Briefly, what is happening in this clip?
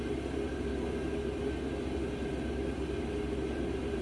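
A steady low machine drone with a faint steady whine.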